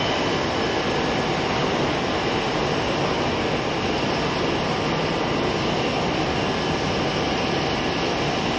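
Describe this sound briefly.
Boeing C-17 Globemaster III's four Pratt & Whitney F117 turbofan jet engines as the airliner-sized transport lands.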